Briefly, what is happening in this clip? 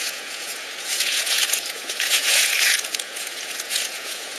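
Dry leaf litter and twigs rustling and crackling in irregular bursts as a hand moves through them close to the microphone.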